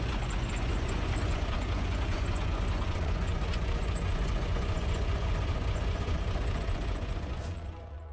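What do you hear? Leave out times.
UTB 445 DT tractor's diesel engine running steadily, heard from the cab.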